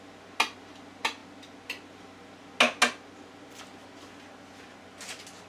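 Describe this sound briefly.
Kitchen clatter: a scattered series of sharp taps and clinks, several in quick pairs, as a bowl knocks against a Ninja blender's plastic jar while butter goes in and the jar is handled.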